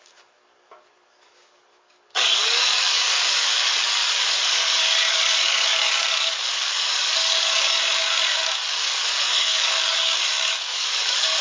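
Angle grinder with a .045-inch thin cut-off wheel spinning up about two seconds in and cutting through the rusted steel of a tractor wheel rim, loud and steady; it stops abruptly near the end. Before it starts, a few light knocks of the grinder being handled.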